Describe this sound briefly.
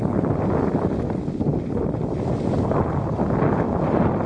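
Wind rumbling and buffeting on the microphone of a camera carried down a ski slope at riding speed, together with the hiss and scrape of snowboards sliding on snow.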